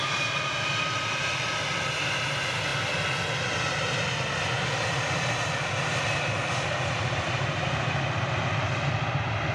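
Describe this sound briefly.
Airbus A330 twin-jet airliner on its takeoff roll, engines spooling up.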